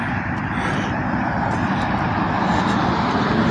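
Steady road traffic noise from cars on a busy multi-lane road.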